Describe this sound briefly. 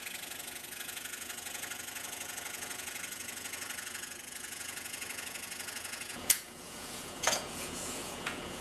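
Scroll saw running steadily with a fine, even chatter as its blade cuts balsa wood.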